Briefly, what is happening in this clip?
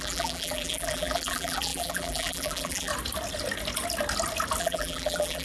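Aquarium water trickling and bubbling steadily, full of fine crackles.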